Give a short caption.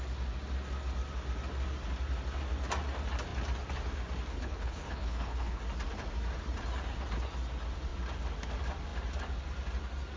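Engine of an M274 Mule military utility vehicle running steadily as it drives, a constant low rumble with a few brief clicks and knocks.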